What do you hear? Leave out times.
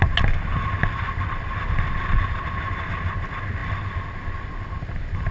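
Mountain bike rolling along a dirt singletrack, heard from a helmet-mounted camera: a steady rush of tyre noise and wind.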